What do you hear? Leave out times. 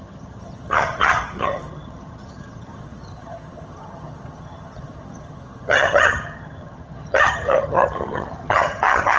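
A dog barking: two or three barks.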